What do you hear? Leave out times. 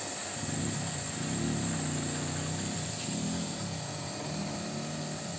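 Handheld electric high-pressure washer running, spraying water onto a split AC's blower wheel to clean it.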